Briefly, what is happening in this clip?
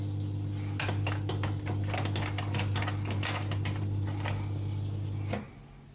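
AEG 64740VFL washing machine's drain pump humming steadily.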